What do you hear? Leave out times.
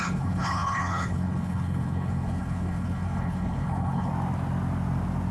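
Crows cawing.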